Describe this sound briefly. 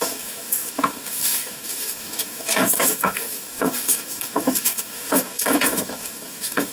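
Close handling of earphone packaging: light rustling and scraping of clear plastic ear-tip trays and a cardboard box insert.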